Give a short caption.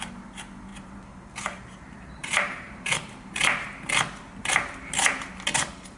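Chef's knife chopping garlic and onion on a wooden cutting board.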